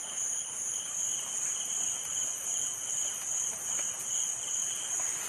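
Steady high-pitched chorus of insects chirring at several pitches at once, the highest pulsing in a fast, even rhythm.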